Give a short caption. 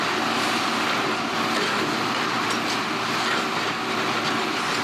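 Rail-mounted track maintenance machines at work during railroad tie replacement: diesel engines and hydraulics running steadily.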